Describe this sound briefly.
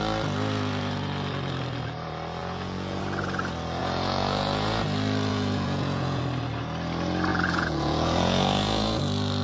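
Race motorcycle engine running as the bike laps in tight leaned circles.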